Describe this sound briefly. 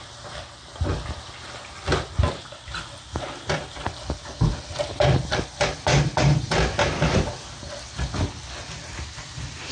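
Black plastic spatula stirring and chopping browned ground beef in a metal frying pan, with a faint sizzle.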